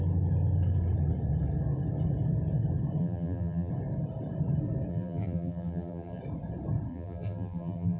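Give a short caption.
Car cabin road noise while driving on a paved highway.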